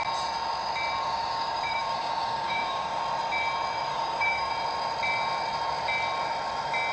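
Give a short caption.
Train sounds on an HO scale model railroad: a steady mix of running noise and held tones.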